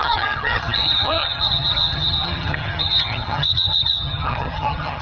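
Voices of players and spectators calling out and chattering on a sports field. From about a second in, a high-pitched tone sounds in a string of short blasts for about three seconds.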